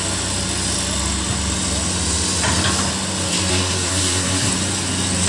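Komatsu PC200 hydraulic excavator's diesel engine running steadily as the machine works, with two short knocks about two and a half seconds in.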